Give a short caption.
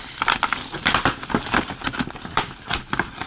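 Perforated cardboard door of an advent calendar being pried and torn open with fingers.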